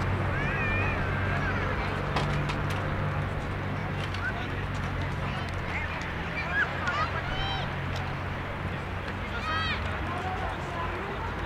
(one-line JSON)
{"title": "Villers-sur-Mer, France - Greenwich", "date": "2017-04-08 17:40:00", "description": "Ambiant on the beach (children taping on metal ramp, and noisy motor bike passing) at Greenwich Meridian, Villers-sur-mer, Normandy, France, Zoom H6", "latitude": "49.33", "longitude": "0.00", "altitude": "2", "timezone": "Europe/Paris"}